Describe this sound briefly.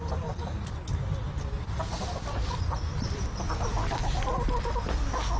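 Domestic hens clucking.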